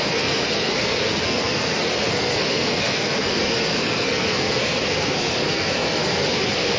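Muddy floodwater from a breached dam surging past in a torrent: a steady, unbroken rush of churning water.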